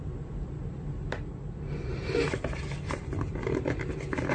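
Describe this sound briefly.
Cardboard Zippo gift box handled and opened by hand.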